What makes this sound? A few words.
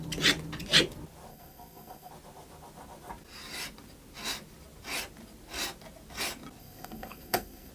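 peg shaper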